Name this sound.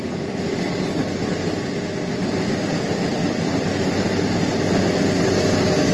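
dump truck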